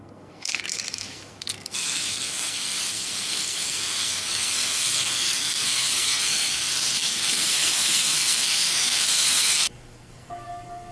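Aerosol spray-paint can, shaken with a brief rattle and then sprayed in one long steady hiss of about eight seconds that cuts off suddenly near the end.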